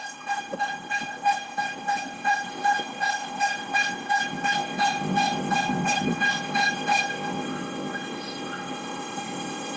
Sound effects > Human sounds and actions
Heladero Santa Cruz Bolivia
Sounds of an ice cream street vendor with his horn. Traffic sounds on the back.